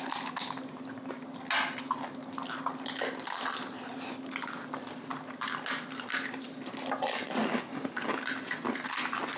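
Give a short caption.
Crisp panipuri (golgappa) shells being cracked open, bitten and chewed by two people: irregular sharp crunches scattered throughout, over a steady low hum.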